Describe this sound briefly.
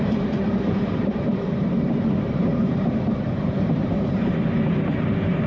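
Manx Electric Railway tram running along the track, heard from on board: a steady rumble of wheels on rail with a faint steady hum.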